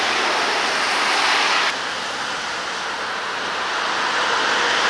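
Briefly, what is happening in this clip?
Street traffic noise: cars passing by.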